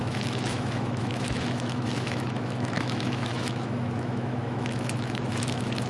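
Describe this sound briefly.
Plastic bubble wrap crinkled and squeezed by hand close to the microphone: a dense, continuous crackling with a few louder clicks, over a steady low hum.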